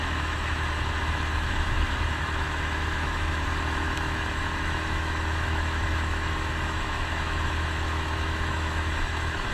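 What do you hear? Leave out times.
Honda Super Cub C125's single-cylinder four-stroke engine running at a steady cruising speed, under a constant rush of wind and road noise.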